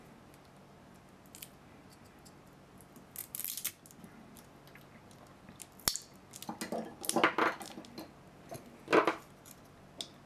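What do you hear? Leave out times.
Pairs of Samsung SDI ICR18650-20B lithium-ion cells being pried and twisted apart by hand: scattered metallic scrapes, clicks and crinkles of the spot-welded nickel strips and tape coming loose.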